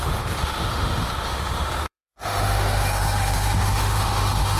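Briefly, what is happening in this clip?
Mahindra Yuvo 475 DI tractor diesel engines running steadily while pulling cultivators through dry stubble.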